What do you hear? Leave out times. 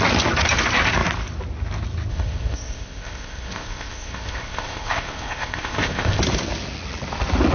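Mountain bike riding over dirt, rock and roots.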